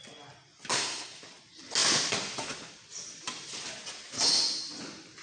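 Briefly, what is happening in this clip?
Badminton rally.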